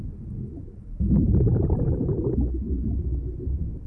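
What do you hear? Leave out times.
Underwater camera audio.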